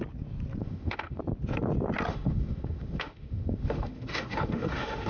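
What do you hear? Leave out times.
Lumber boards knocking and clattering against each other as they are handled and shifted on a pile, a string of separate wooden clacks.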